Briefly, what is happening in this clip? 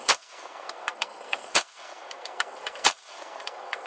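CZ 75 SP-01 Phantom 9mm pistol firing slow, aimed single shots.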